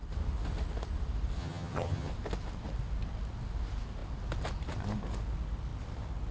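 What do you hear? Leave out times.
A steady low rumble, with scattered light clicks and rustles from a jack pike being handled in a mesh landing net by gloved hands.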